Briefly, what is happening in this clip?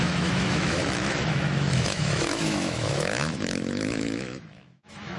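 Several motocross bikes' engines revving hard as they ride past, the pitch rising and falling with the throttle.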